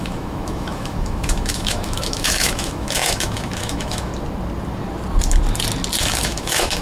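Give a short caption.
2021 Upper Deck Goodwin Champions trading-card packs being torn open one after another, their foil wrappers crinkling.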